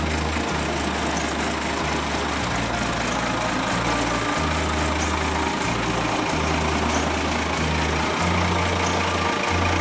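1963 Morris FFK-140 truck's engine idling steadily.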